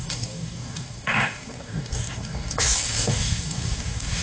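Ground geera (cumin) and masala frying in hot oil in a frying pan, stirred with a wooden spoon, with a few light knocks of the spoon on the pan. About three seconds in the sizzle jumps up and stays louder as the spices are stirred through the oil. This is the spices being tempered in oil at the start of a curry.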